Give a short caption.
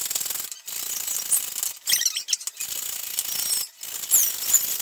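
Raw beetroot grated by hand on the coarse blade of a handheld grater, in repeated scraping strokes broken by short pauses.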